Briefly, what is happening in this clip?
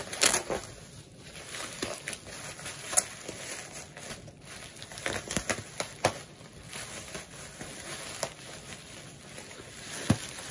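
Bubble wrap and plastic packaging crinkling and rustling as it is handled and pulled off a skateboard deck, with irregular sharp crackles throughout.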